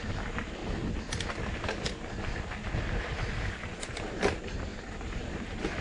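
Mountain bike rolling over a rough dirt-and-stone trail: a steady rumble of tyres and wind on the microphone, with scattered clicks and rattles from the bike, and one louder clack about two-thirds of the way through.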